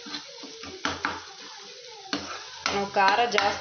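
Steel spoon stirring and scraping onion masala in a nonstick kadai, with scattered clicks of the spoon against the pan over a light sizzle of the frying. A voice speaks in the last second.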